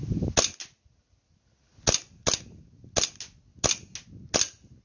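Airsoft pistol fired five times at an irregular pace, each shot a sharp snap followed a fraction of a second later by a second click.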